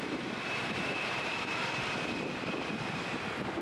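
Steady rumble of street traffic, with motorcycles on the road, and a faint thin high whine through most of it.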